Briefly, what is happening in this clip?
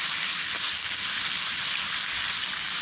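Food frying in a pan: a couple of knocks.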